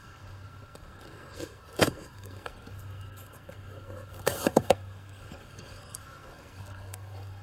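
A few sharp clicks and knocks over a low steady hum, the loudest about two seconds in and a quick cluster of three about four and a half seconds in.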